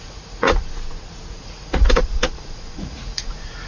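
Four short knocks or clicks over a quiet background: one about half a second in, then three close together around two seconds in, the first of those with a dull low thump.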